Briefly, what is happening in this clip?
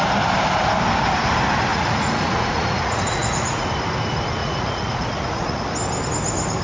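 Outdoor field ambience.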